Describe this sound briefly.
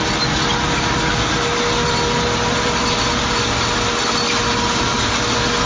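Tractor engine running steadily under load, heard from inside the cab, with a steady whine over it.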